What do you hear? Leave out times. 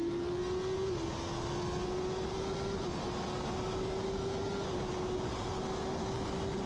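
Honda sport bike's engine and wind rush at speed, heard from the rider's seat.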